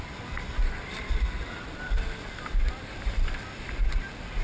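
Footsteps crunching across snow, heard through the body-worn camera as low thuds a bit under two a second, over faint distant crowd chatter.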